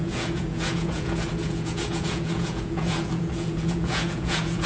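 Paintbrush scrubbing acrylic paint onto a stretched canvas in short, irregular repeated strokes. A steady low hum runs underneath.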